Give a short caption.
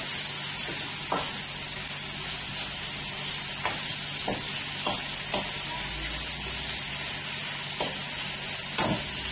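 Meat with onions and tomato sizzling steadily in a frying pan, stirred with a wooden spoon that knocks and scrapes against the pan now and then.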